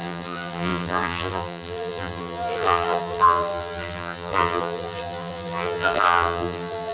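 Metal ladle stirring thin batter in a plastic bowl, clinking and knocking against the bowl a few times, the loudest knock about five and a half seconds in.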